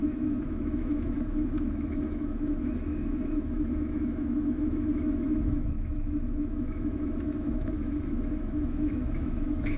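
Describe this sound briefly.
Vehicle driving steadily along a city street.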